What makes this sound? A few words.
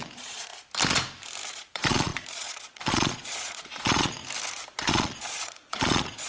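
chainsaw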